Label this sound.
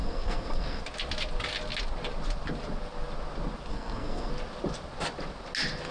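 hammer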